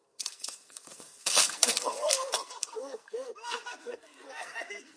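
A rider and mini bike crashing down onto the dirt about one and a half seconds in, a sharp loud impact. Laughter and shouting from the group follow.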